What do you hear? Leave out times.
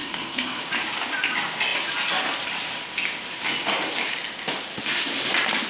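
A puppy playing with plush toys on a tiled floor: irregular scuffling, claw taps and rustling.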